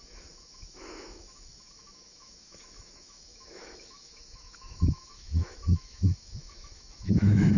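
Steady high-pitched chirring of insects in grassland. About four and a half seconds in come a few short low thumps, and near the end a louder low rumble.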